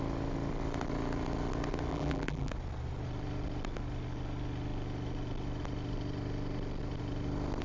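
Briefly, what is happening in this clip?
The Screaming Eagle 113 cubic inch air-cooled V-twin of a 2007 Harley-Davidson Road Glide running loud under way, heard from the rider's seat.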